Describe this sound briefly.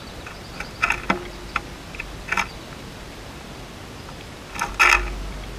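A bird moving about on a seed-strewn bird bath, heard as a scatter of short, irregular taps and clicks.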